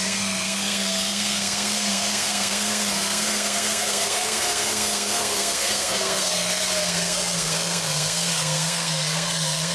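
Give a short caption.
International Harvester 1206 pro-farm pulling tractor's diesel engine running flat out under load as it drags the weight sled.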